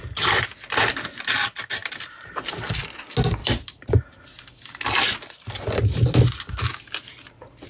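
Paper being torn by hand in several short rips, with handling of the paper between them.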